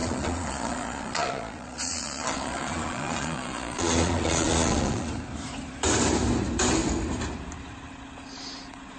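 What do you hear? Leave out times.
Mack front-loader garbage truck emptying a steel dumpster: the diesel engine runs steadily under a rising and falling hydraulic whine as the arms work.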